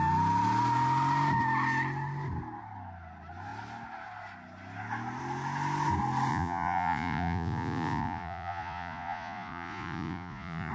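Chevrolet Silverado pickup doing donuts, its engine revving up and down while the rear tyres squeal continuously. It is loudest at the start, eases off around three seconds in, then builds again twice. This is a burnout test of the truck's freshly rebuilt differential.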